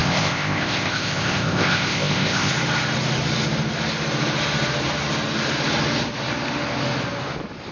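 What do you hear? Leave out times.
Amtrak F59PHI diesel-electric locomotive, with its EMD 710 diesel engine, passing close by under power, a steady loud engine drone over the clatter of the train.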